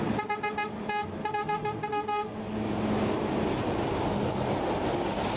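Heavy truck sounding its horn in a quick run of short toots, then the steady rush of its engine and tyres as it drives past.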